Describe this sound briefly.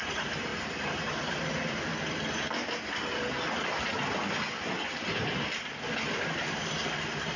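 SANY hydraulic excavator's diesel engine running steadily under load while its bucket digs into and lifts broken stone, with rock knocking and clattering against the steel bucket and into the dump truck's body.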